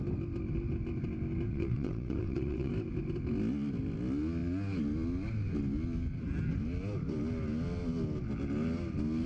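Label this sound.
dirt bike engine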